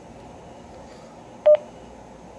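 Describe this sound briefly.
Keypad beeps from a TYT MD-2017 DMR handheld radio as its menu buttons are pressed. There are five short beeps, all at the same pitch and unevenly spaced.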